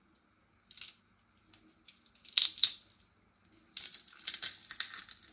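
Papery garlic skin crackling and tearing as a clove is worked with a small knife: a brief crackle, two sharper crackles about two and a half seconds in, then a longer run of rapid crackling near the end.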